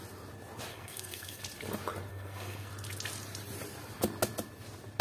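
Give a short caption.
A soaked plush stuffed toy squeezed and wrung out by hand over a wet tile floor: soft squelching and water dripping and splashing.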